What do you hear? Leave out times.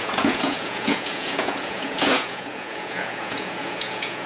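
A blade cutting and scraping along packing tape on a cardboard box, with the cardboard being handled and its flaps worked open: irregular scrapes, knocks and rustles.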